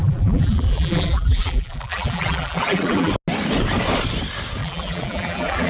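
Electric RC truck running over dirt jumps, mixed with heavy wind rumble on the microphone. The sound cuts out completely for an instant a little past halfway.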